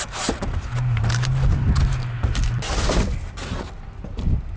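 Irregular scrapes and knocks of expanded polystyrene flute-fill insulation boards being pushed into the ribs of a corrugated metal roof. A low steady hum runs under it for about two seconds near the start.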